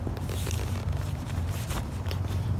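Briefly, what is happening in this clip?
Rustling of a quilted nylon jacket and handling noise against a phone's microphone.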